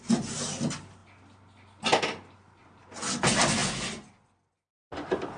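Large sheet-metal wall panel being wrenched loose and lifted out of a van body, scraping and banging against the metal in three bursts, the longest and loudest about three seconds in. The sound then cuts out for about a second.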